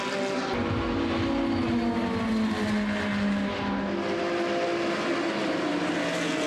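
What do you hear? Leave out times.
Several endurance race cars' engines running hard as they pass on the circuit, their notes overlapping. The pitches glide and step up and down with gear changes.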